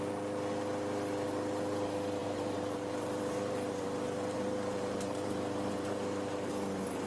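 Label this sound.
lawn mower engine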